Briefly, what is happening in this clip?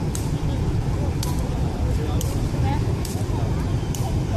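Steady rumble of city street traffic, cars and motorbikes, with faint distant voices.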